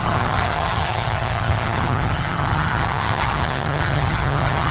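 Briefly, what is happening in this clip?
Diesel freight locomotives on an oil train running with a steady low engine rumble.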